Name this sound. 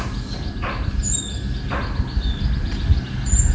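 bird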